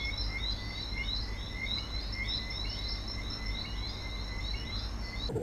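Outdoor wildlife chorus: short chirping calls repeated two or three times a second over a thin, steady high whine. About five seconds in it cuts off abruptly to a louder, lower rustling noise.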